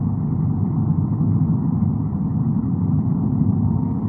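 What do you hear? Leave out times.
Steady road and engine noise heard inside the cabin of a moving car.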